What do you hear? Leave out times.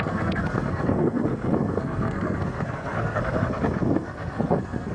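Wind buffeting the microphone: a gusty low rumble that surges unevenly.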